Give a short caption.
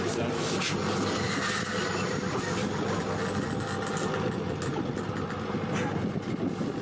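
Boat engine running steadily with a low hum, under wind and water noise.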